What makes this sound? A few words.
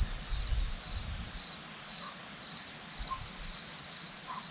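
cricket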